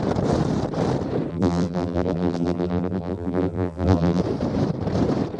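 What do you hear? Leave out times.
Strong wind buffeting the camera microphone.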